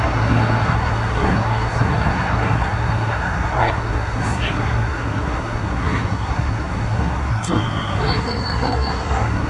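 Steady low rumble of distant road traffic, with faint short chirps scattered through it.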